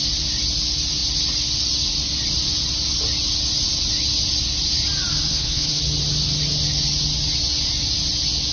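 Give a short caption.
A chorus of summer cicadas, buzzing steadily and densely at a high pitch without a break, over a faint low rumble.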